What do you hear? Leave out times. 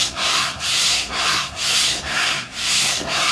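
Hand piston air pump worked up and down, pushing air through its hose into a vinyl inflatable dolphin.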